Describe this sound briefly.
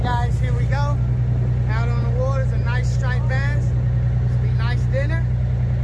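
Boat engine running steadily at speed, with people's voices over it.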